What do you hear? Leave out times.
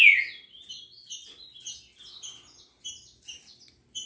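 Caged songbirds singing and calling.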